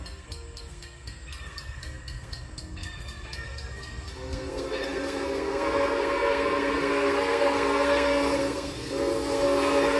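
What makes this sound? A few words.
steam whistle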